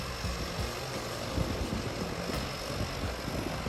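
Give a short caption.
Engine and propeller of a de Havilland Canada Otter floatplane running steadily at low power as it taxis on the water.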